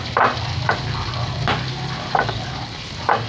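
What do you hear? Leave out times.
Batter-coated chicken frying in hot oil: a steady low sizzle with about seven sharp pops scattered through it.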